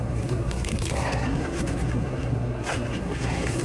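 Nylon install straps rubbing and scraping against a steel piston as they are pulled to work a heavy seal energizer into its groove: a steady rasping, with a sharp click about three seconds in.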